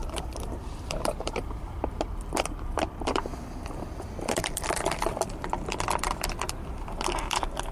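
A plastic bottle of sunflower cooking oil crinkling and crackling in irregular clusters of clicks as the oil glugs out of it into a van's fuel filler neck.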